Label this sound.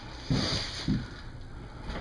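hand squeezing apple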